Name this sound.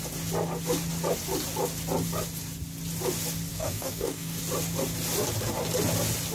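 meerkat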